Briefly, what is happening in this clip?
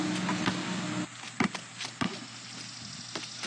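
Basketball knocking against the backboard and rim and bouncing.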